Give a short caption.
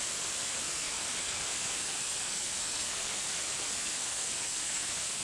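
Loud, steady rushing hiss of airflow over a wing-mounted camera on an aircraft in flight, with no change throughout and no engine note standing out.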